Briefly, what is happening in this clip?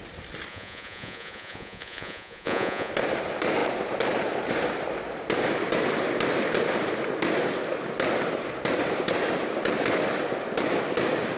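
Fireworks display: a rapid stream of sharp bangs and crackling.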